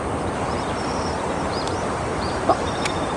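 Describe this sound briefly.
Steady rush of fast-flowing reservoir water around a wading angler.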